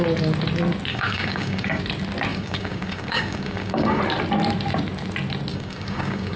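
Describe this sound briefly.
Hot oil sizzling in a frying pan as fried potato-and-egg patties are lifted out with a metal slotted skimmer and set on a ceramic plate. Several sharp clinks of the skimmer against the plate and pan come through the frying.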